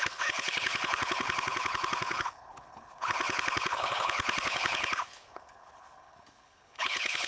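Airsoft Thompson submachine gun replica firing full-auto: a long burst of rapid, even clicks, a second burst after a short pause, then two short bursts near the end.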